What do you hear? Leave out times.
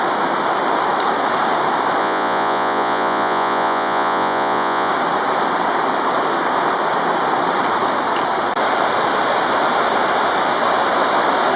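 Steady rushing of a fast river flowing over rocks and through rapids.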